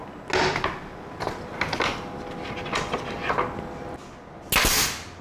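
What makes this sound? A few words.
staple gun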